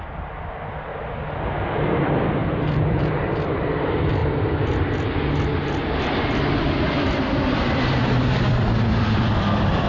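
Three C-130 Hercules four-engine turboprop transport aircraft flying low overhead in formation. Their engine and propeller drone swells about a second in and stays loud, and its hum slides down in pitch as they pass.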